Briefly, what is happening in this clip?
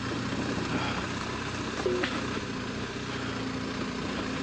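BMW R 1250 GS's boxer-twin engine running steadily as the motorcycle rides a rough dirt trail.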